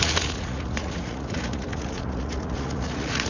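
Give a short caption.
Dry, gritty sand-cement chunks being crumbled and crushed by hand, giving a steady grainy crunching dotted with small crackles.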